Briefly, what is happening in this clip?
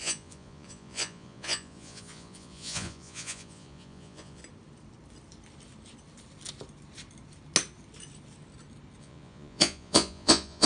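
Hammer striking a steel mason's chisel held in a scored line on a concrete paver, cutting the stone.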